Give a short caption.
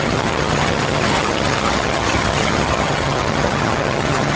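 Ocean waves breaking and washing ashore, a steady rush of surf that swells and ebbs.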